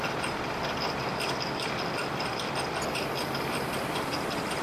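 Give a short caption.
Light metallic ticks and clicks as a small metal bracket is shifted and lined up on a drill press's cast-iron table under the bit, over a steady low hum.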